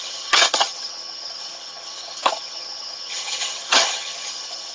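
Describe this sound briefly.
Machete chopping bamboo.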